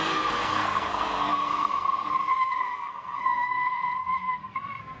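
Pickup truck doing a burnout: a steady, loud tyre squeal over the engine revving, fading near the end as the truck pulls away.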